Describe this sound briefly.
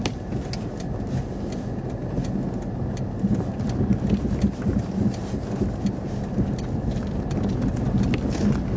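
Car cabin noise while driving over a snow-covered road: a steady low rumble of engine and tyres, with scattered clicks and knocks throughout.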